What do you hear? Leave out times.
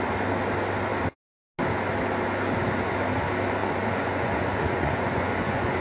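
Milk chiller's refrigeration compressor and condenser fan running steadily, a constant low hum under a broad rushing noise, while the unit is being charged with refrigerant gas.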